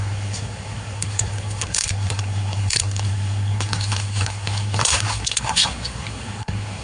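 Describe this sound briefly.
Scattered metallic clicks and clunks from car battery cable clamps and the battery being handled and lifted out of its tray, over a steady low hum.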